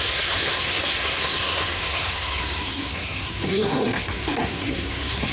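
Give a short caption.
Food frying in hot oil in a pan.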